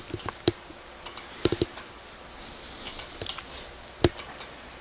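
Scattered clicks of a computer mouse and keyboard: a quick run in the first second, a few more near two seconds in, and one sharper click about four seconds in, over a faint steady hiss.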